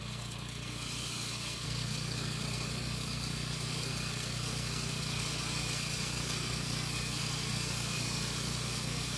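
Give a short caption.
Floor saw's Honda GX390 single-cylinder petrol engine running steadily at full throttle while its diamond blade wet-cuts concrete, a hissing grind of blade on slab over the engine tone.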